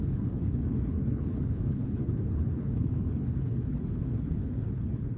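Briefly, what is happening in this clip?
Cabin rumble of a Boeing 737 MAX 8 decelerating on the runway just after landing, with ground spoilers up: a deep, steady rumble that slowly fades as the jet slows.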